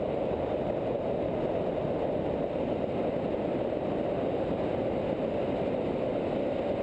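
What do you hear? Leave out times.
Steady rushing of airflow over the camera's microphone as a tandem paraglider flies, a loud even noise with no break.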